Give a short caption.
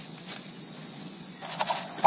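Insects droning with one steady high-pitched tone that wavers slightly.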